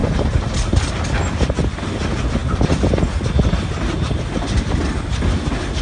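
Narrow-gauge passenger train running along the track, heard from an open coach window: a steady low rumble with irregular clacks and knocks from the wheels on the rails.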